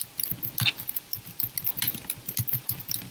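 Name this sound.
keyboard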